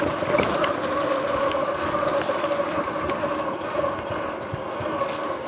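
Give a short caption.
Electric dirt bike's motor whining at a steady pitch while riding slowly through tall grass, with grass swishing and crackling against the bike and rider.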